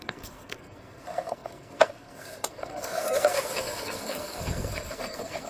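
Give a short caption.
Plastic friction-powered toy dump truck rolling on a stone floor, its wheels and flywheel gearing making a light whirring rumble.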